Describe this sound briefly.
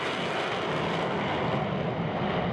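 Jet noise from four F/A-18 Hornets flying over in formation, each powered by twin General Electric F404 turbofans: a loud, steady rush.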